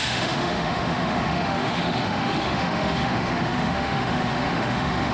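SRT Daewoo diesel railcar idling, a steady engine hum. A short, loud hiss comes just after the start. Faint bird chirps come a couple of seconds in.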